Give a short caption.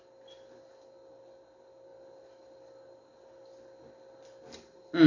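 Steady faint hum with a held tone, a few faint clicks from hands working a paper napkin.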